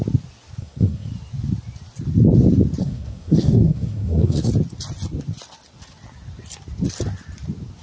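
Footsteps of a person walking over grass strewn with dry leaves, coming closer: irregular low thuds and rustling, loudest about halfway through.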